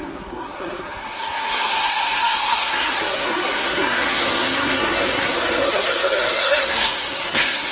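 Lamborghini Aventador V12 with a Brilliant Inconel exhaust accelerating in a tunnel, its engine note climbing steadily in pitch for several seconds. Near the end it lets off with two sharp exhaust pops, afterfire.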